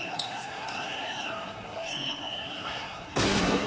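Voices in a street, then about three seconds in a sudden loud bang that dies away over about half a second: a tear gas canister going off close by.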